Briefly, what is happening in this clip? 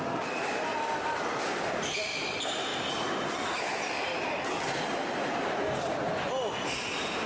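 Squash rally.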